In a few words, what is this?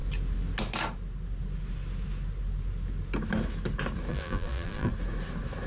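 calipers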